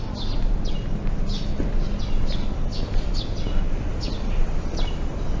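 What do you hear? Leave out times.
Small birds chirping over and over.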